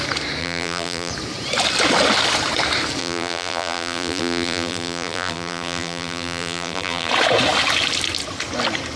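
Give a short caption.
Water sloshing and splashing as a hooked fish is fought at the pond's surface, with short stretches of indistinct voices now and then.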